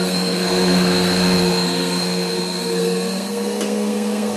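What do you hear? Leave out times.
Bernina 6100 upright vacuum cleaner running as it is pushed back and forth over carpet, its motor pitch stepping slightly up and down with the strokes.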